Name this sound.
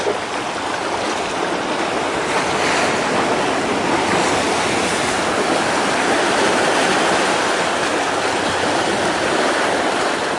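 waves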